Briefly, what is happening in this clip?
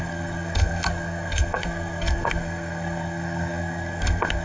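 About nine sharp computer input clicks, single and irregularly spaced, stepping through a chess game's moves one at a time, over a steady low electrical hum.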